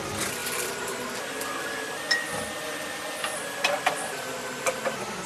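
Spatula stirring a pan of curry on the stove: a few light clinks and taps against the pan, some with a short ring, over a steady faint hiss.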